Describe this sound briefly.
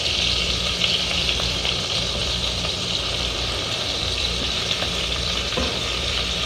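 Bacon sizzling steadily in a frying pan.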